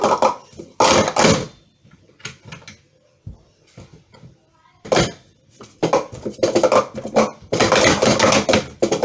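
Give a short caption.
Hard plastic sport-stacking cups clattering in rapid bursts of clicks and clacks as they are stacked up into pyramids and swept back down, with brief pauses between sequences.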